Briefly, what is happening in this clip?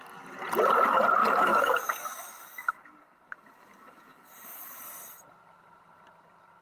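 Scuba diver's regulator underwater.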